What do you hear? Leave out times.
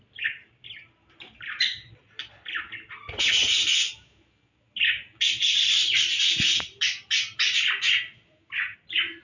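Pet budgerigars chattering in quick, irregular runs of chirps.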